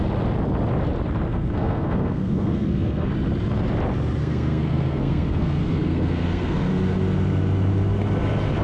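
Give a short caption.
Aprilia RS660's parallel-twin engine heard from onboard, pulling away from a standstill and running at low road speed.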